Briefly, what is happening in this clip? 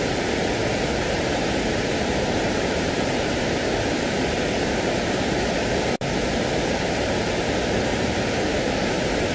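Steady, even shushing noise of the kind played to lull a baby to sleep, fuller in the lower range, with a faint hollow spot in its tone.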